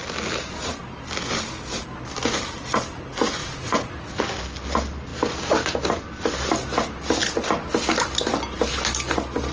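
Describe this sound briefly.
Hands working slime, making crisp crackles and small tearing sounds.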